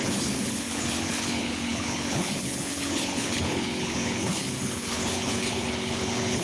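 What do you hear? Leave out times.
Blacksmith fully automatic woven PP sack cutting and stitching machine running.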